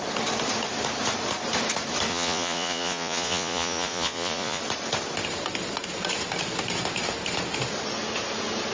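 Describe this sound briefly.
Matchbox factory machinery running with a steady noise and repeated sharp metallic knocks.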